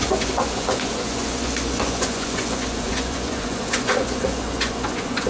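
Scattered soft taps and clicks, about a dozen, as cooked sofrito vegetables and chiles are spooned into an empty blender jar, over a steady low hum. The blender is not running.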